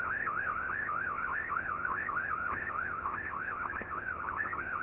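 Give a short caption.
Shortwave Radiogram image signal in fldigi's MFSK64 picture mode, received in AM on an Icom IC-R8600: an SSTV-like tone that warbles rapidly up and down as it scans out the picture line by line, over steady shortwave static hiss.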